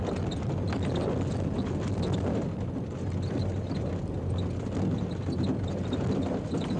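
Triumph Stag prototype driven over Belgian pavé cobbles: a continuous clatter and drumming of the tyres and suspension pounding over the stones, full of irregular knocks, over a low drone from the car.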